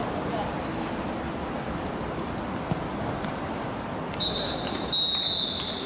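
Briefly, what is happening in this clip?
Outdoor football game sounds: players' voices and the odd ball kick over a steady background din.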